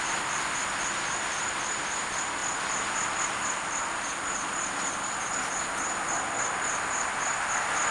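Insect chirping: a faint high-pitched pulse repeating about three times a second over a steady hiss.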